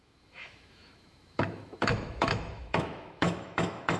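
A soft-faced mallet tapping the aluminium timing cover of a Norton Commando engine, to break the cover loose before it is pulled off. The taps start about one and a half seconds in and come about two a second, six sharp knocks in all.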